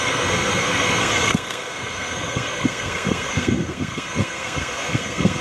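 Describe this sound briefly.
Stopped BNSF diesel locomotives idling with a steady machine hum and whine.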